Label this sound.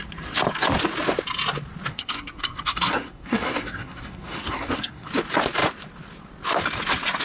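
metal hardware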